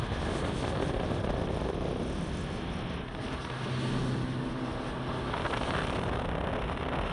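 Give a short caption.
Tour boat's engine running steadily under way, with wind buffeting the microphone.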